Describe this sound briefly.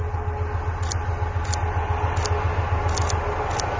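GE C36-7i diesel-electric locomotive approaching: a low, steady engine drone growing louder.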